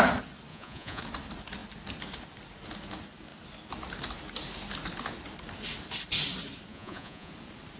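Computer keyboard typing: an irregular run of faint keystrokes.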